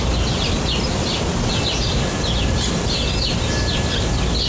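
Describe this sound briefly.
Many small birds chirping continuously over one another, with a steady low rumble underneath.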